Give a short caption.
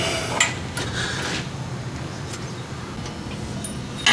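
Scattered metallic clinks and knocks of bolts, hand tools and the steel front cross member of a suspension lift kit as it is fitted and bolted up under a truck, with short clusters of taps rather than any steady sound.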